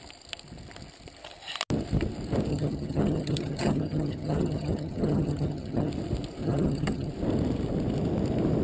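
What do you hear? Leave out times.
Mountain bike tyres rolling fast over a gravel and dirt road, with the bike rattling over the rough surface and wind on the microphone.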